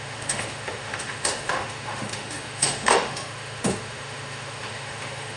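Metal parts of a three-jaw harmonic balancer puller clicking and clinking together as they are handled and fitted: a string of irregular taps over about three and a half seconds, the loudest clank about three seconds in.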